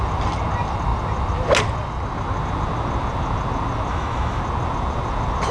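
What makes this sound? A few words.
golf club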